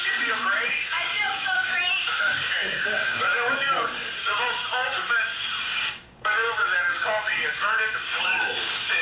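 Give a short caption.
Played-back soundtrack of an aerobatic cockpit video: voices talking and exclaiming over a steady rush of aircraft noise, with a few short dropouts where the sound cuts away.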